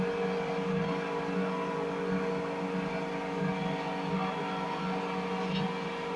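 Steady machine hum: a low drone with a higher tone above it, holding even throughout, and a faint click near the end.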